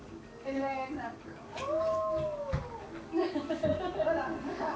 Maintenon, France - Lunch time
In the kitchen of two old persons. They are eating their lunch. Sometimes there's some long ponderous silences. I made no changes to this recording.
1 January 2016, 12:10